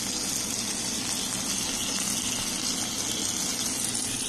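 Chicken pieces frying in oil in a pan, a steady sizzle.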